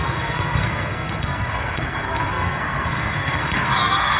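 A volleyball bouncing on the indoor court floor as a player readies her serve, then struck, heard as several sharp knocks over the steady murmur of a gym crowd.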